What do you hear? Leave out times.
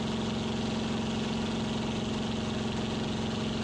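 Yak-3 warbird's piston engine heard from inside the cockpit, running steadily at high power in flight, a constant drone with a rushing hiss over it.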